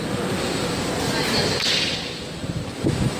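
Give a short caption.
A walking cane swung through the air in a tai chi cane form.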